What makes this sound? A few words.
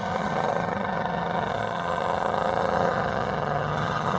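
truck engine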